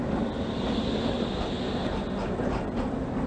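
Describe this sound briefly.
Trams rolling past on street tracks: a steady rolling rumble that swells and eases.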